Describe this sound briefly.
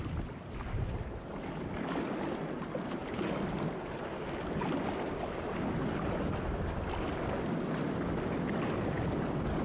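Whitewater rushing around a packraft as it runs a rapid, a steady roar of water that grows louder as the raft goes down the rapid.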